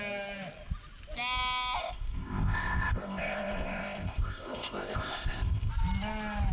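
A flock of sheep bleating: several animals calling one after another, some calls higher and some lower, each with a wavering quaver. A low rumbling noise comes in near the end.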